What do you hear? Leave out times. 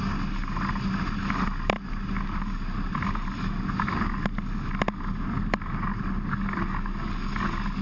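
Steady rush of wind and rolling mountain-bike noise on a bike-mounted action camera's microphone while riding in the rain.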